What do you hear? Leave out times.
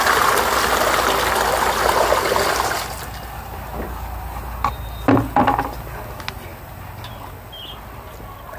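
Water poured over a compressed coco peat block in a steel tub, splashing and gushing in two long pours. A few sharp knocks fall between and after the pours.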